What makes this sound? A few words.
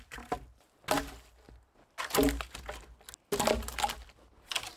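firewood logs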